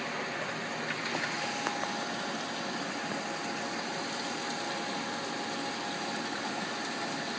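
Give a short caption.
Steady hum and hiss of running machinery, with a thin whine that drops out for a while and returns, and a few light clicks.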